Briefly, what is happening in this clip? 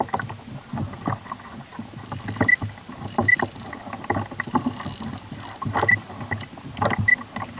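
Sea water slapping against a kayak hull, with repeated knocks and short high clicks from a spinning reel and rod being worked while fighting a fish.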